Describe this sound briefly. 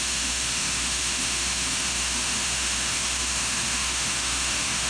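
A train's loud steady hiss over a low steady hum.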